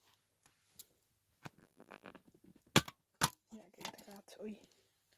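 Plastic packaging of a CD case being pulled and pried off by hand: a run of small crackles and clicks, with two sharp, loud plastic cracks in the middle, as the part gives way under the pulling.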